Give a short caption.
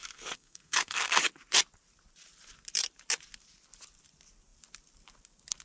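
Handling of a punctured Exped inflatable sleeping pad.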